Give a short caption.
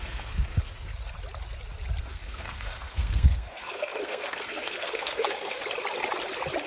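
Water trickling and splashing around a woven bamboo basket full of live fish at the water's surface.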